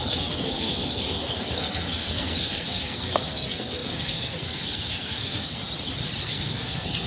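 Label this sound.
bird flock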